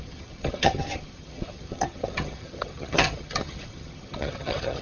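Scattered light clicks, knocks and rustles of things being handled and shifted while someone rummages through clutter, with a few sharper knocks about three seconds in and near the end.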